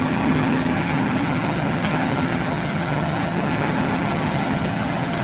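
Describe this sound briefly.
Diesel engines of asphalt-paving machinery, a paver and a steel-drum roller, running steadily with a constant low hum.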